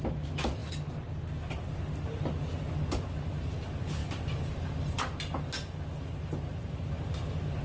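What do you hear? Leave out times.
Heavy Chinese cleaver chopping roast goose on a thick round wooden chopping block: sharp, irregular knocks of the blade through the bird into the wood, over a steady low hum.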